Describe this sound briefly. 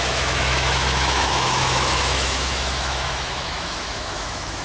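Airbus A320 jet engines running as the airliner taxis.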